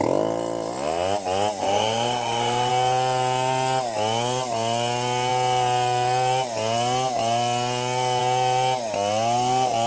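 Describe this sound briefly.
Two-stroke Stihl chainsaw at full throttle cutting through a log.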